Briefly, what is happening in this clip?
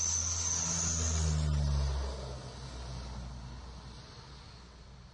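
Antonov An-32 twin-turboprop transport flying low past: a steady propeller drone with a high turbine whine.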